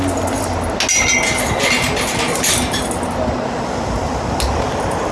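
A sharp metallic clink about a second in that rings briefly, followed by a few softer metal knocks: a bicycle being handled and leaned against a row of steel shopping trolleys.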